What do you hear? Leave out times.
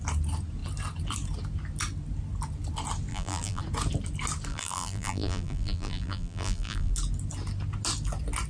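A person chewing and biting roasted chicken and fried potatoes, with many small crunches and clicks scattered irregularly throughout.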